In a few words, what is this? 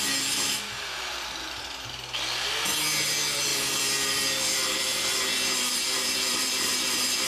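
angle grinder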